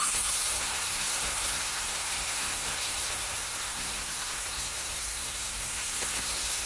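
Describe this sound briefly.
Food frying in oil in a metal wok, sizzling steadily, with a spatula scraping and stirring now and then.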